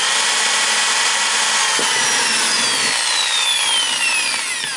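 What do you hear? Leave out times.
Handheld electric drill boring holes through a clear acrylic sheet and the plastic wall beneath it. It runs in several bursts, the motor whine rising as it spins up and sliding down as it slows between holes.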